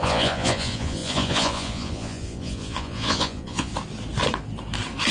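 Cardboard box of a OnePlus 12R phone being handled and its lid slid off: scattered light rustles, scrapes and taps of card against card and fingers.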